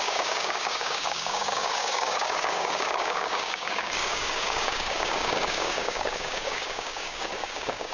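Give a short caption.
Die-cast toy cars clicking and knocking against the plastic slots of a toy car-carrier truck case.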